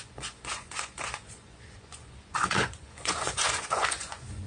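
Soft, faint taps of an ink pad being dabbed through a plastic stencil onto paper, with one sharper click just past the middle. Scratchy rubbing of fingers pressing over the stencil follows.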